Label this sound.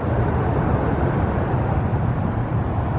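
traffic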